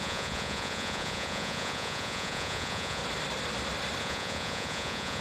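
Steady rush of a small waterfall spilling over rock into a shallow pool: Nomizo Falls' cascade through the Kameiwa cave.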